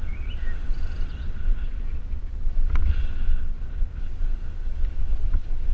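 Wind buffeting the microphone and the tyres rumbling on the path as a bicycle is ridden along, with a few sharp knocks from bumps. Faint high whistling notes sound through the first half.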